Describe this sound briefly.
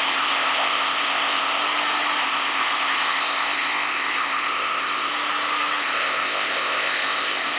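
Electric heat gun running steadily, its fan blowing with a constant hum, as it heats a freshly wet-applied vinyl stripe to set it.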